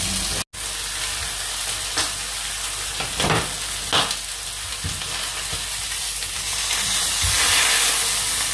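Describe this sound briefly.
Squid frying in hot oil in a stainless steel pan, a steady sizzle with scattered clicks and scrapes of metal tongs against the pan.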